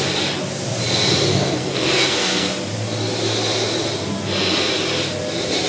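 A person breathing heavily, faint rushing breaths about every second or so, over a soft low hum.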